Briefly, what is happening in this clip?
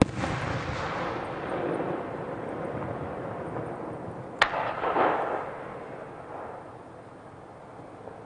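Aerial firework shells bursting overhead.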